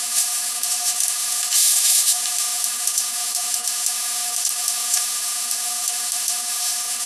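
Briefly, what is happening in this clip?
Kitchen scissors snipping slices of bread into cubes.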